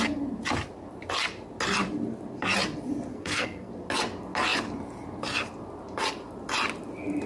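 A metal fork scraping and tapping against a white bowl while stirring powdered sugar into liquid to dissolve it, in a steady rhythm of about two strokes a second.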